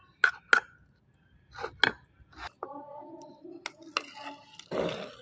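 Metal spoon clinking and scraping against a ceramic bowl while stirring syrupy candied watermelon rind cubes. It gives a series of sharp clinks, some ringing briefly, with a longer scrape near the end.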